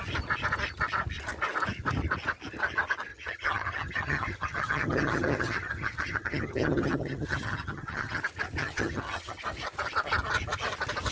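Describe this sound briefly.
Flock of Indian Runner ducks quacking: a fast, dense chatter of short overlapping quacks.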